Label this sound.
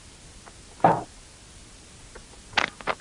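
clicks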